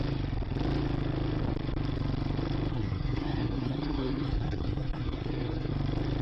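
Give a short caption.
Dirt bike engine running loud under way, heard from a helmet-mounted camera.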